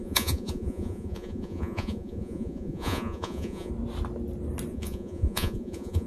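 Scattered faint clicks and taps of a laptop RAM module and fingertips against the memory slot and chassis as the module is slid into its slot, over a low steady hum.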